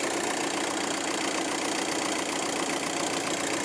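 VW Golf's 2-litre diesel idling steadily while the steering is turned to lock, with no whine from the steering, which is judged to be in good order.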